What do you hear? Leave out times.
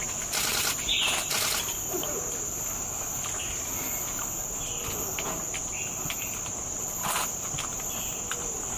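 Steady high-pitched drone of an insect chorus.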